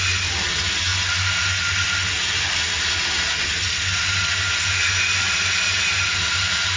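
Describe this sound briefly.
Automatic odd-form insertion machine running as it places USB connectors into circuit boards: a steady mechanical din of hiss over a low hum, with a faint steady high tone.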